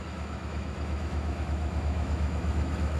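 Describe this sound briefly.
A trio of EMD GP-series diesel locomotives passing close by under power.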